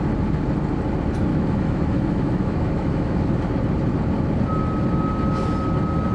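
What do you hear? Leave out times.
Interior of a 1999 Nova Bus RTS transit bus from the rear seats, its Cummins ISC inline-six diesel running as the bus drives.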